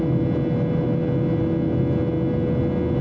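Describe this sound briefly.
Inside the cabin of a Boeing 737-800 in flight: the steady drone of its CFM56 turbofan engines and the rush of air over the fuselage.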